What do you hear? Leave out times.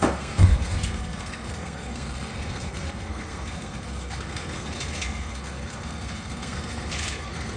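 Fan-wheel air exercise bike being pedaled: a steady whir from the spinning fan and drive, with occasional sharp clicks and clinks from the mechanism.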